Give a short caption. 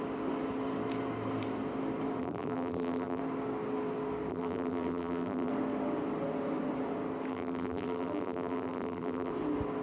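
A steady machine hum holding several fixed pitches, with a few faint clicks now and then.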